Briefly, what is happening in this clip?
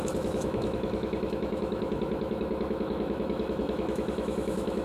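An engine idling steadily, a regular low pulsing beat that does not change, with a few faint clicks over it.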